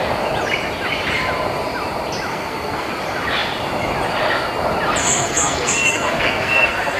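Jungle birds chirping and calling over a steady background hiss. A little past halfway comes a quick run of four high peeps, and near the end a thin, steady whistle.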